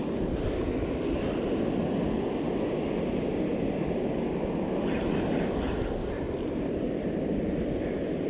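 Wind rushing over the microphone in a steady rumble, mixed with surf breaking on the shore.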